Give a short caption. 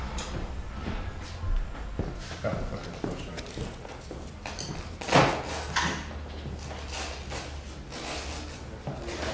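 Canvas being stretched over a wooden stretcher frame with canvas pliers: handling of the canvas and frame, with scattered sharp clicks and knocks.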